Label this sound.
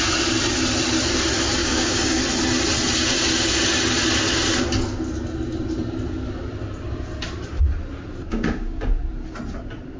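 shower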